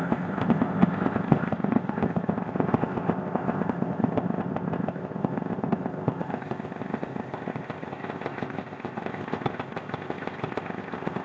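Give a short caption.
Scooter engine running steadily under way, with a rapid even beat of exhaust pulses.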